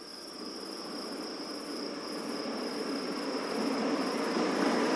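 Crickets chirring steadily while the noise of an approaching train grows louder.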